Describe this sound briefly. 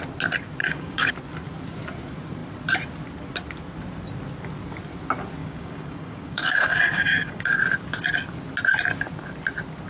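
Cats eating from ceramic and glass food bowls on a tile floor, their tongues and teeth knocking the bowls into quick runs of ringing clinks.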